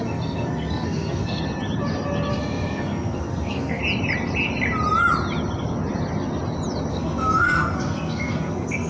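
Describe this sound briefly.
A bird calling over and over.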